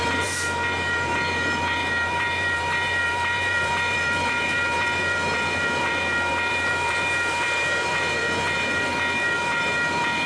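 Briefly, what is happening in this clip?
LRC passenger coaches rolling past over a level crossing, with the crossing's warning bell ringing without a break.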